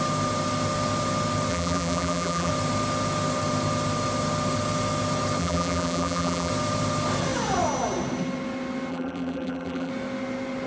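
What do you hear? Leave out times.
Hwacheon Hi Eco 31A CNC lathe running: its spindle drive gives a steady whine over a hum.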